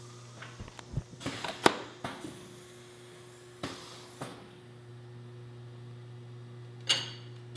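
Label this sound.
screen printing press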